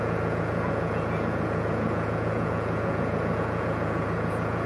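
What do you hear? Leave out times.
A steady low engine drone, several low tones held level with an even rumble over them, not rising or falling.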